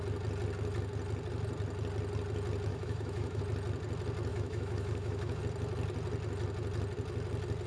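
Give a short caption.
18 HP Kohler opposed-twin engine of a 1961 Cub Cadet pulling tractor running steadily.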